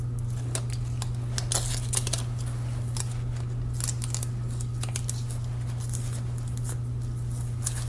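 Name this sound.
foil tape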